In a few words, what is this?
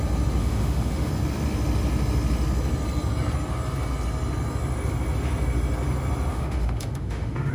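refrigeration equipment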